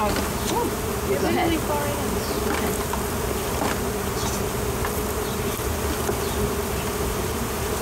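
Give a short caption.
A feral honeybee colony buzzing as a steady hum.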